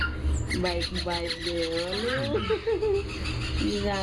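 Parrots squawking and calling, mixed with people's voices.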